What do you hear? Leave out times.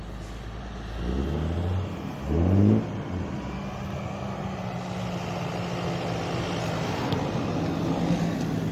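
Off-road 4x4 engines crawling along a snowy track.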